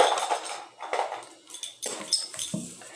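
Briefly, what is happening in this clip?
Small hard plastic pieces tapping, clicking and clattering on a stone countertop as they are picked up and set down one by one, an irregular run of light knocks and clinks.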